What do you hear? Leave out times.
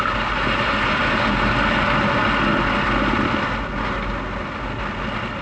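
Steady rush of wind over a camera mounted on a hang glider in flight, with a low rumble and a couple of brief knocks.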